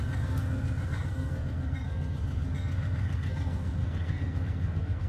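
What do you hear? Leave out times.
Shore Line East push-pull passenger train pulling out under diesel locomotive power.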